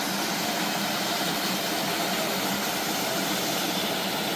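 Small waterfall on a river, rushing steadily as it pours into a pool.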